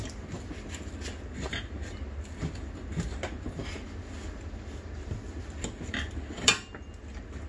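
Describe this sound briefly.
Steel tire irons clinking and scraping against a dirt bike's spoked metal rim as a tire bead is levered over it: irregular sharp metal clinks and taps, with a steady low hum underneath.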